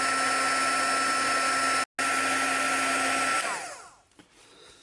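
Small crafts heat gun blowing hot air at a stuck chassis screw: a steady rushing blow with a high, steady whine, briefly cut off about two seconds in. About three and a half seconds in it is switched off and the whine falls as the fan slows to a stop.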